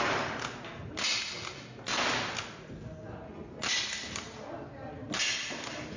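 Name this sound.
air rifle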